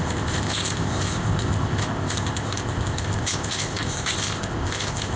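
Small plastic zip bags of diamond-painting drills being handled, giving faint crinkles and a few short crisp clicks every second or so.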